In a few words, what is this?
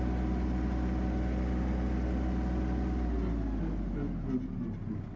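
tractor engine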